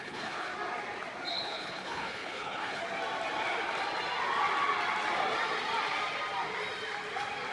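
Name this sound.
crowd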